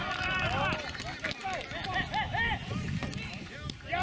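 Several people shouting and cheering at once as a penalty kick goes in for a goal, with short excited calls overlapping over a low rumble. A single sharp knock comes near the end.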